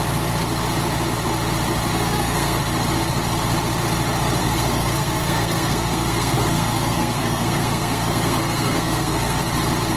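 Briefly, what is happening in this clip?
Air-cooled engine of a Vermeer 630 stump grinder running steadily at an even speed.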